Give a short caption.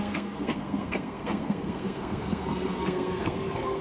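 Merseyrail Class 507 electric multiple unit arriving at a platform: its rumble grows steadily louder as it nears.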